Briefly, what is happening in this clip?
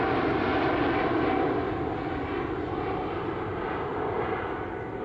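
Boeing 777-300 airliner's twin turbofan engines at takeoff thrust as it climbs out past overhead.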